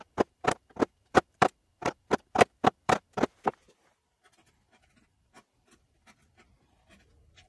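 A 1-inch wood chisel being driven into the wood with quick, evenly spaced sharp taps, about three a second, chopping a row of cuts across a hinge mortise; the tapping stops about three and a half seconds in. After that come faint scratches and small clicks as the chisel levers out the chopped chips.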